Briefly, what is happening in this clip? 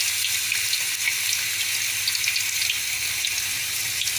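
Marinated sliced beef frying in hot oil.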